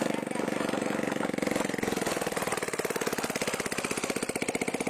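Motorcycle engine of a homemade wooden car running as the car drives along, its firing beat slowing and becoming more distinct in the second half.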